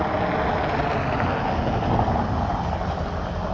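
Road noise from a car passing on wet pavement: a tyre hiss that swells about halfway through and then fades, over a low rumble.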